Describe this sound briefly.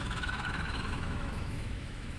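PKP SU42 diesel locomotive and its passenger coaches passing close by, the engine running.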